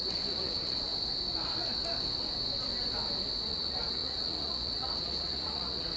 台東森林公園, Taitung City - Insects sound
Insects sound, Evening in the park, Dogs barking
Zoom H2n MS+ XY
Taitung County, Taiwan, 8 September 2014, ~18:00